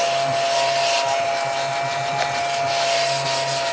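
A small strawberry-shaped desk vacuum running with a steady whine, sucking up scratch-card shavings from the table.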